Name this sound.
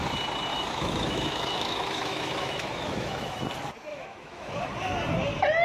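siren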